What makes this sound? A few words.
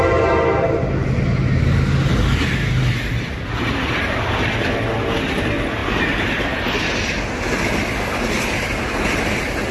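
passenger train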